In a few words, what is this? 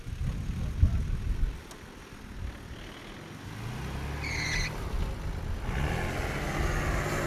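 car engine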